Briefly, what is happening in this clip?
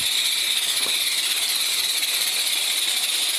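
Two small live-steam garden railway locomotives running together with a steady high hiss of steam.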